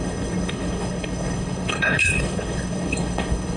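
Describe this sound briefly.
A fork clinking and scraping against a plate during a meal, with quiet chewing. There are scattered sharp clinks.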